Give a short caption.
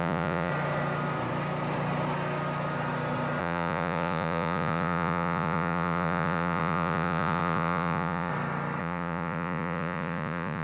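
Riding zero-turn lawn mower engines running steadily while cutting tall grass.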